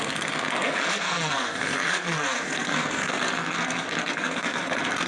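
Several Turismo Carretera race car engines running on the grid, revved up and down, with many rises and falls in pitch overlapping.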